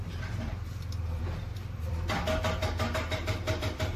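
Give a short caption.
JCB 3DX backhoe loader's diesel engine running steadily under load while its hydraulic rock breaker works a reinforced-concrete building, with scattered sharp cracks of breaking concrete and falling debris.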